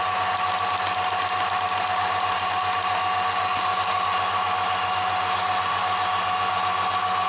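Vacuum pump running steadily, a constant hum with a couple of fixed tones, with faint rapid ticking in the first half.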